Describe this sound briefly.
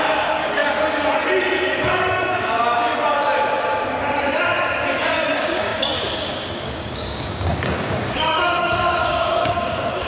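Basketball game in a large, echoing sports hall: the ball bouncing on the wooden court, with players and spectators calling out throughout.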